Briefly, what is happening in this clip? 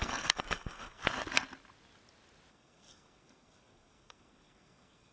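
Close-up handling noise of a camera being set down in grass.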